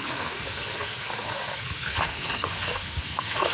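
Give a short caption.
Shallow water sloshing and splashing around a person's legs as he wades and hauls in a wet cast net, over a steady background hiss.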